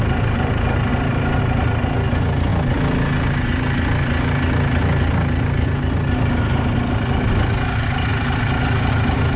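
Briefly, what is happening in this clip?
Polaris Big Boss 250 6x6 ATV engine idling steadily.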